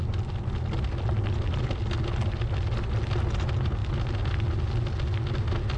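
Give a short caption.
Wind buffeting the microphone of a camera on a moving bicycle: a steady low rumble mixed with tyre and path noise.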